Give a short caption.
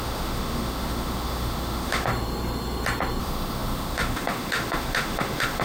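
Buttons on a TV remote control being pressed with short, sharp clicks to move through an on-screen menu: a few separate presses.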